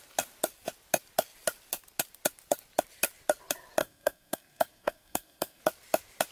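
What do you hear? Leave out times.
Wooden pestle pounding salt and black peppercorns in a tall wooden mortar.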